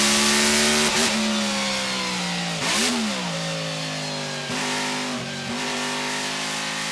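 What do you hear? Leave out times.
The 1953 BRM V16 Mk2's supercharged 1.5-litre V16 racing engine, being driven hard. Its pitch rises and falls with the revs, with a few sudden dips and recoveries.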